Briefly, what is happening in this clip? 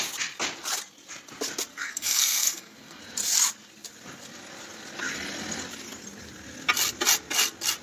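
Steel trowel scraping and spreading cement mortar on a masonry wall in irregular strokes.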